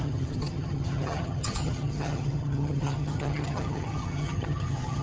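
Plastic packaging and fabric goods crinkling and rustling as they are handled in a wire display bin, with several short sharp crinkles, over a steady low store hum.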